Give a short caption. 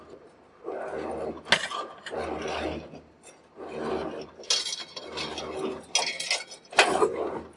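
CNC rebar straightening and bending machine working steel rebar.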